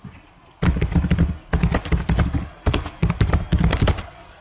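Typing on a computer keyboard: several bursts of quick key clicks with short pauses between them.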